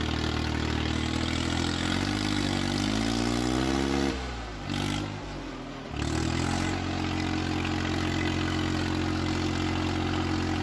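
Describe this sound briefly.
Swaraj 855 tractor's three-cylinder diesel engine running hard and steady while the tractor is held up on its rear wheels.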